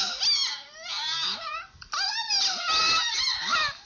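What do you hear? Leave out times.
Chihuahua howling at the laptop playing his own 'talking' video: a run of wavering, warbling howls.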